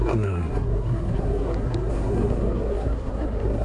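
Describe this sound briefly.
Motorcycle ride: the engine running and wind and road noise on the camera as the bike pulls away from a stop and gathers speed.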